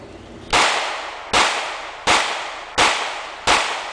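Diamondback DB9 9mm semi-automatic pocket pistol fired five times in steady succession, about one shot every 0.7 seconds, each sharp report trailing off in echo; the first shot comes just under a second in.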